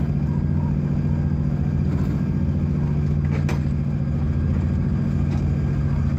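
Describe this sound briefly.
Diesel locomotive engine running steadily as the locomotive rolls slowly over the tracks, with a couple of sharp clicks.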